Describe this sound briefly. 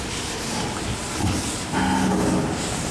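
Chalkboard duster erasing chalk writing from a blackboard: a steady rubbing and scrubbing noise.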